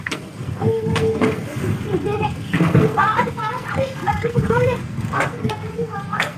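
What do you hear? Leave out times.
Children's voices talking and calling out while riding bicycles, with scattered short clicks and rattles from the bikes.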